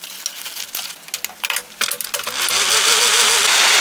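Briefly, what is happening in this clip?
Lumps of forge coal clattering and clinking onto a steel firepan, with a quick run of sharp clicks.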